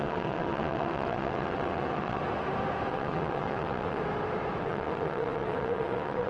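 Hokuriku Shinkansen train pulling away along the platform, a steady rumble and rush with a faint motor whine that rises slowly in pitch as it gathers speed.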